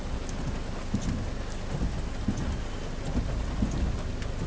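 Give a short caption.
Heavy rain falling on standing floodwater, over a steady low rumble.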